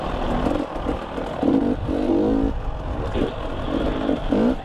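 Dirt bike engine revving in short bursts, its pitch rising and dropping again and again as the throttle is opened and shut.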